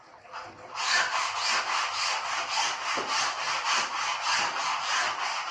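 Kitchen knife sawing back and forth through goat intestine on a plastic cutting board: repeated scraping strokes, about three a second, starting about half a second in and stopping just before the end.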